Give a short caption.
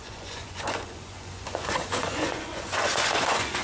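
Paper rustling and crinkling as the pages of a plastic model kit's instruction booklet are turned and handled.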